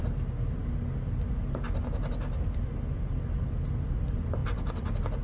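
Poker-chip scratcher scraping the coating off a paper scratch-off lottery ticket, in three short bursts of quick strokes a couple of seconds apart.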